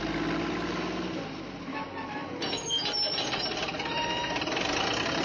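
Heavy diesel construction machinery running steadily: a tracked excavator working as it loads dirt into an articulated dump truck.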